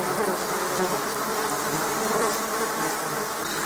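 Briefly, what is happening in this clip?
Flies buzzing steadily around the microphone.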